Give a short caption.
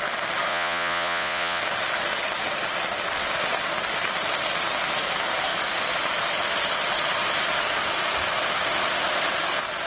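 Thin slices of marinated beef sirloin sizzling steadily in a frying pan, the marinade spitting as the meat browns.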